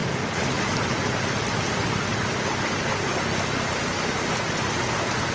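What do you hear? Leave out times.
Floodwater rushing and splashing over a submerged road, a steady noise throughout.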